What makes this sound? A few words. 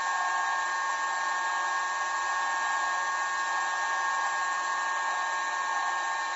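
heat gun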